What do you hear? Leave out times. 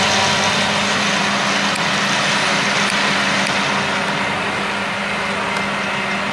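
Krone BiG X 530 self-propelled forage harvester chopping standing maize, with a tractor running alongside: a steady engine hum under the rushing noise of the chopping.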